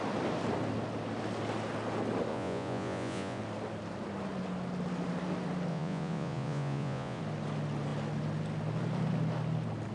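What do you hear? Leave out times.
High-horsepower outboard engines on passing powerboats running at speed, a steady drone mixed with the rush of spray and breaking waves, and wind buffeting the microphone.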